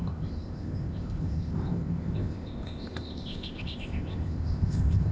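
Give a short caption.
Low, fluttering rumble of wind on the microphone.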